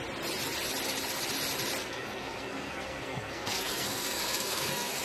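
Handheld power tool running in two bursts of about a second and a half each, separated by a short pause, over a steady background hiss.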